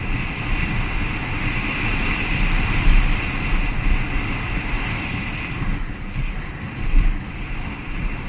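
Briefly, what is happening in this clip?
Downhill mountain bike descending a dry dirt trail: wind rushing over the helmet-mounted microphone, tyres rolling over dirt and the bike rattling over bumps, with scattered sharp knocks.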